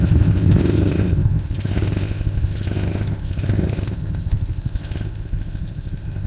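TaoTao DB14 110cc single-cylinder four-stroke dirt bike engine running under way, its revs rising and falling several times as the throttle is opened and eased off.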